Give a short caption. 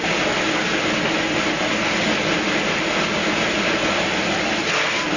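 Plastic-waste crusher machine running, a steady loud mechanical drone.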